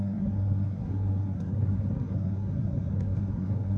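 Steady low hum of running refrigeration machinery (compressors and fans), with a few faint light clicks about a second and one and a half seconds in.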